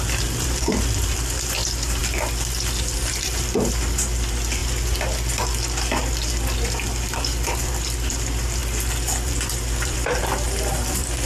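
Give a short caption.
Raw shrimp scraped with a spoon from a bowl into a frying pan of hot garlic and tomato-paste sauce: a faint sizzle throughout, with scattered clicks and soft knocks of the spoon on the bowl and pan.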